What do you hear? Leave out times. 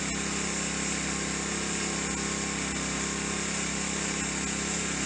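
The kayak's small motor runs steadily at its fastest throttle setting, with an even, unbroken mechanical drone.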